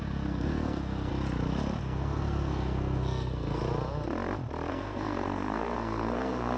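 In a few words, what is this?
dirt bike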